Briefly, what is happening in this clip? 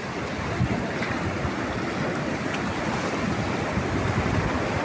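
Ocean surf breaking and washing over a rocky shore shelf in a steady rush.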